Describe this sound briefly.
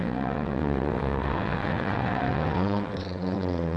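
Loud city traffic: car and truck engines running in a dense mix with voices.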